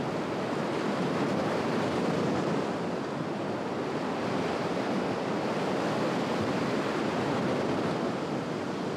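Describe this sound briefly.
Waves washing in.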